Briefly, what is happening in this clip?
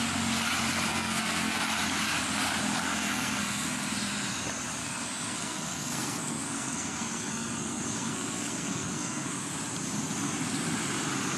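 Motor vehicle engine hum passing in the background over a steady outdoor din.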